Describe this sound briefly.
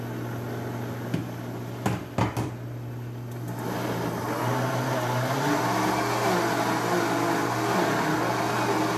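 Electric kitchen blender motor running as it mixes a thick chocolate cake batter of flour and cocoa.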